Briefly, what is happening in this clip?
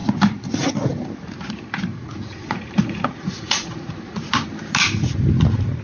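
Irregular sharp clicks and taps of hard plastic as hands handle a laptop's bottom case and its panels.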